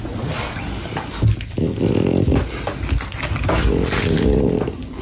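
A dog making low, rough grumbling vocal sounds, in two drawn-out bouts about two and four seconds in.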